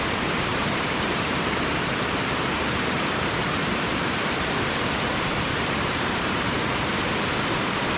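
Shallow mountain stream cascading over rocks: a steady, even rush of water.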